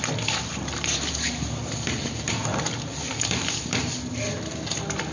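Dry red clay being crumbled by hand, its crumbs and powder pattering into a steel bowl of wet clay slurry, with irregular small crunchy clicks throughout.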